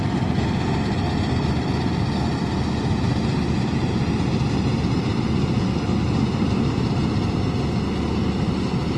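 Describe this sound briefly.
Combine harvester running steadily as it cuts and threshes rice: a steady diesel engine drone with a thin whining tone from the machinery.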